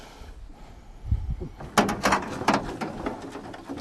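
Knocks and clatter on a small boat, starting with a low thump a little over a second in and followed by a run of sharp knocks.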